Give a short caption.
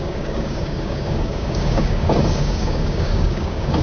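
Cars driving through a shallow river ford: a steady engine rumble with water washing and splashing around the wheels, a few short knocks, and a little wind on the microphone.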